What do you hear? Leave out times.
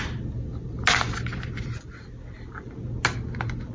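Plastic clicks from a folding plastic phone holder being handled: a few single snaps.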